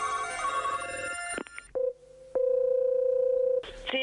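A telephone ringing with a dense, trilling tone for about a second and a half, then two clicks. A steady telephone ringback tone on the line follows, sounding once for over a second as the call is placed.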